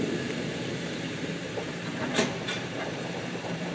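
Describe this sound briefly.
Diesel engine of a Kobelco hydraulic excavator running over the steady rush of a shallow river, with a few sharp knocks as stones drop into a dump truck's steel bed.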